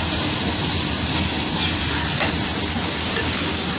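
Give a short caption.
Oil sizzling steadily as bread-and-cheese balls deep-fry in a kadai, with a few light clicks.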